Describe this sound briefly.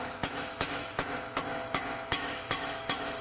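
Hammer blows on a punch set in the centre of a Land Rover Discovery 3 driveshaft stub, driving it back through the hub, where it has started to seize for lack of grease.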